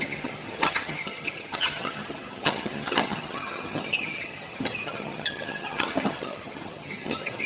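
Badminton rally: sharp racket strikes on the shuttlecock about once a second, with short high squeaks of the players' shoes on the court.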